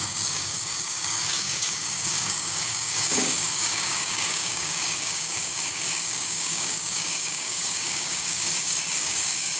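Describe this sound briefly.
Oxy-fuel cutting torch on a circle-cutting guide hissing steadily as its oxygen jet cuts through thick steel plate.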